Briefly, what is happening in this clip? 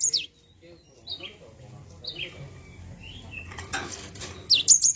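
Cinereous tit singing two bursts of quick, high whistled notes, each note sweeping downward, about eight notes to a burst.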